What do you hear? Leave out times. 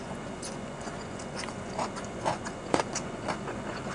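Close-miked eating of chicken biryani by hand: biting into a chicken leg and chewing, with many short wet mouth clicks and smacks at irregular intervals.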